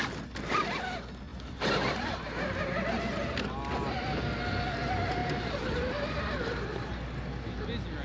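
Indistinct voices of people talking nearby, over steady outdoor background noise, with a few sharp knocks in the first two seconds.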